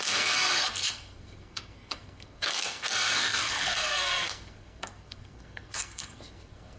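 Red cordless ratchet spinning out the 10 mm bolts of a timing chain tensioner on a Ford 5.4L 3V engine. It makes two runs: a short one near the start, and a longer one of about two seconds from roughly the third second, whose whine falls in pitch as it winds down.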